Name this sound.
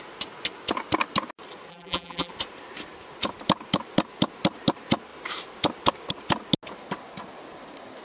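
mortar and pestle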